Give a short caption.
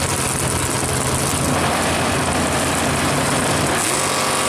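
Drag-race cars, a pro-street Chevy S-10 pickup and a first-generation Ford Mustang, running loudly at the starting line with the engines revved.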